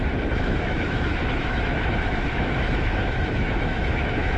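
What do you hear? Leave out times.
Riding noise from a Juiced HyperScrambler 2 e-bike under way: wind rushing over the helmet- or bike-mounted camera microphone, with a steady high two-note whine from the bike throughout.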